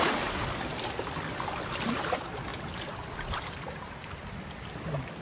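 Sea water washing among shoreline rocks: a steady rush of water with a few brief sharper splashes.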